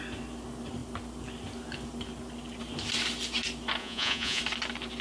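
Glossy magazine pages being handled and turned: a short run of crinkly paper rustles about three seconds in, over a faint steady hum.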